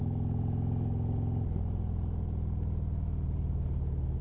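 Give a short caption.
Harley-Davidson Street Glide's V-twin engine running steadily at cruising speed, with road and wind noise.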